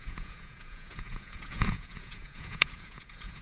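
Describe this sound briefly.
Mountain bike running fast down a dirt forest trail: a steady rumble of tyres on dirt and wind on the microphone, broken by repeated knocks and rattles from the bike over bumps.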